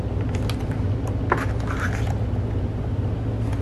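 Glossy photobook pages handled and turned by hand: a few soft paper rustles and small clicks, the sharpest about one and a half seconds in.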